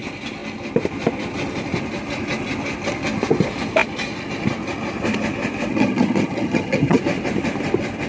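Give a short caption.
Hand-moulding a clay brick in a wooden mould: sharp knocks and slaps of wet clay and the mould against the ground.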